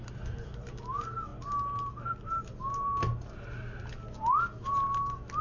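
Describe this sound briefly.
A person whistling a short tune in two phrases, each opening with an upward swoop into held notes, with light clicks of trading cards being handled.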